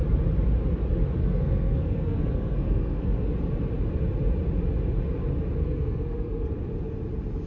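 Car wash dryer blowers running, heard from inside the car as a steady low rush of air. It grows quieter near the end as the drying cycle's countdown reaches zero.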